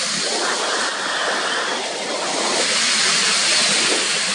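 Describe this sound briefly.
Outdoor background noise.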